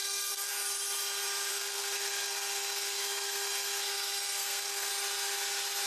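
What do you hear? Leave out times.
Plunge router running at full speed with a steady high whine, its spinning bit cutting wood as it is guided through the slots of a dovetail template; the cutting noise shifts a little as the router moves from slot to slot.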